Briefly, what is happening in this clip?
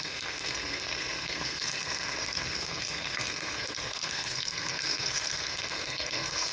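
Aloo palak pakora batter deep-frying in a pan of hot oil.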